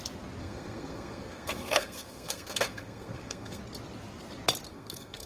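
Hand tools and small metal parts clinking and tapping on a workbench: about half a dozen sharp, separate clinks over a faint steady background.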